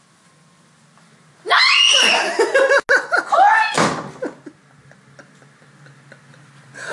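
A woman shrieking and laughing in fright at a large cockroach, starting a little over a second in and lasting about two and a half seconds, cut off by a sharp thump. A few short, quieter laughs follow near the end.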